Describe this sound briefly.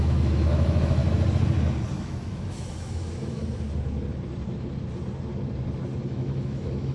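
Interior sound of a NABI 40-SFW transit bus with a Caterpillar C13 ACERT diesel engine, running steadily.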